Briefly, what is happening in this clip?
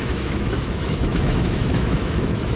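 Heavy surf breaking on a rocky shore in a storm, with strong wind buffeting the microphone: a deep, continuous rumbling rush that swells and eases but never stops.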